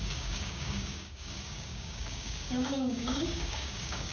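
Thick-nap paint roller loaded with wet paint, rolling across a drywall wall in a W pattern. It makes a steady rolling rub, with a short break about a second in as the stroke changes direction.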